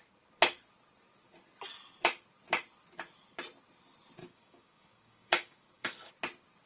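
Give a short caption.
Kitchen knife chopping vegetables on a chopping board: a string of short, sharp knocks at uneven spacing.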